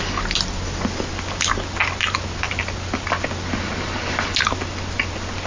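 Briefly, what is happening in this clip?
A person quietly chewing a mouthful of smoked beef short rib: faint, scattered mouth clicks.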